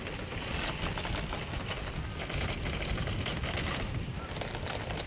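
Outdoor wind buffeting the microphone: an uneven low rumble under a steady rough hiss with fine crackle.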